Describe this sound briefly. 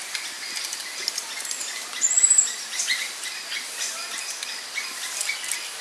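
Birds chirping and calling.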